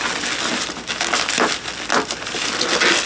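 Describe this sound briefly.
Plastic mailing wrap crinkling as a parcel is torn open by hand.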